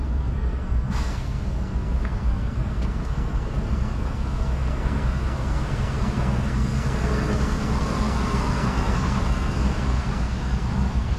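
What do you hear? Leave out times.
Motor vehicle traffic: a steady low engine rumble.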